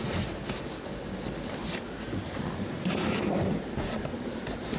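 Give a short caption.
Hand rubbing and pressing on car rear-seat fabric upholstery.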